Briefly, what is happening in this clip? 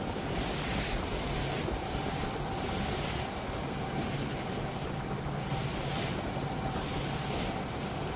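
Regal motorboat running steadily underway, its engine a constant low hum with a thin steady whine above it. The hum sits under the rush of water from the wake and wind buffeting the microphone.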